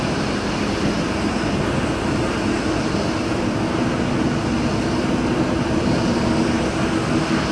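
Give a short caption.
Road traffic on a wet road: tyres hissing through standing water and vehicle engines running.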